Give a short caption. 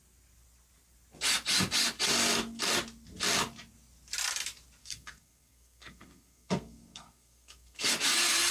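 Rummaging through packaging: a series of short scraping and rubbing noises in separate bursts.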